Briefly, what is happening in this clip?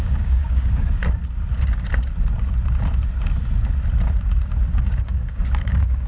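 Off-road vehicle driving over a rocky dirt trail, heard from inside the cab: a steady low rumble of engine and tyres, with scattered knocks and rattles as the wheels go over rocks.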